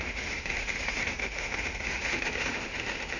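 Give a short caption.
Rain pattering on a small camper's window, heard from inside: a steady, fine crackle of drops.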